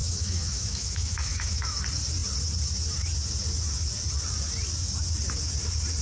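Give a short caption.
Steady, high-pitched insect chorus, with scattered short chirps and a low, steady rumble underneath.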